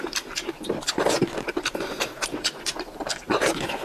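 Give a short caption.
People chewing and eating food close to the microphone: a dense run of small, irregular mouth clicks.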